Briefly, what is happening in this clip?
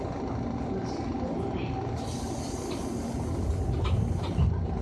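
Cabin sound of a JR 205 series electric commuter train with external-fan traction motors: a steady running rumble with a held hum.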